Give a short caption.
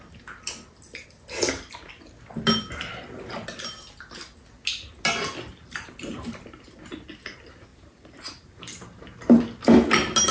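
Chopsticks and spoons clicking and scraping against ceramic bowls and a frying pan of udon as two people eat, in scattered single clicks.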